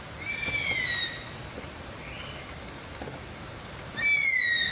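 Steady high-pitched insect drone with a bird's whistled call, falling in pitch, about half a second in and again near the end.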